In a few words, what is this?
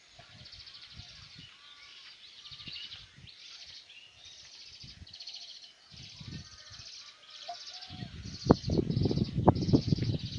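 birds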